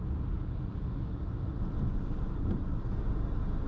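Car driving on a wet road: a steady low rumble of road and engine noise, slightly louder from about one and a half seconds in.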